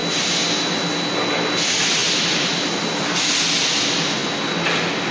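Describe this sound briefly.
Loud, steady forge-shop machinery noise: a constant low hum under a hiss that swells and falls back in several long surges, with no hammer blows.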